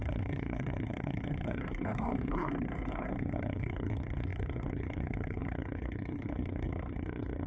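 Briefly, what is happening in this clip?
Pulling garden tractor's engine running loud and steady at one speed, without revving.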